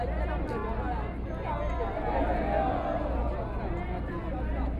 East Gate of Taipei City - Anger
Protesters, Shouting slogans, Binaural recordings, Sony Pcm d50+ Soundman OKM II